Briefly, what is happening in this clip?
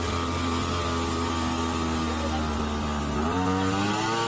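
Small two-stroke petrol engine of an old power spray pump running unevenly.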